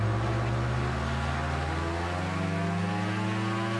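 Suzuki car engine on a microlight trike, turning a new propeller, revving up steadily toward full throttle, its pitch rising as the revs climb from about 3000 to about 6000 rpm. The propeller's blade pitch has been reduced so the engine can rev out, and it is under full thrust load.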